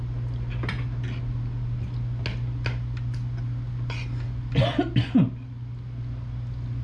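A person coughing three or four times in quick succession about five seconds in. Scattered light clicks of spoons and dishes come before it, over a steady low hum.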